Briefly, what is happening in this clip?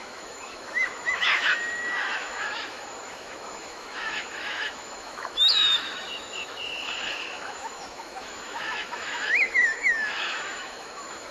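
Wild birds calling.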